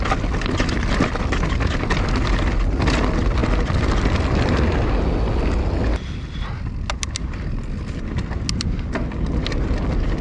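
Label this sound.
mountain bike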